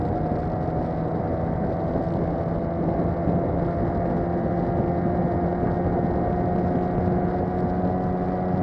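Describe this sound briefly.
Motor scooter engine running steadily on the move, with wind and road rumble. Its note climbs slowly.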